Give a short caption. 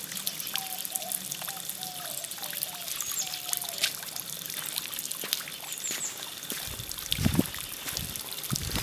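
Garden ambience: water trickling steadily.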